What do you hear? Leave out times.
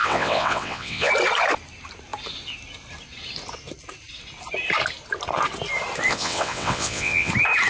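Shallow creek water splashing and sloshing in bursts as a person wades through it and a ferret swims, with a few short high chirps over the splashing.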